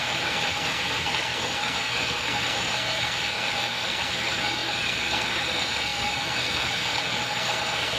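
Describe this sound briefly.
Band sawmill running steadily with a mahogany log on the carriage.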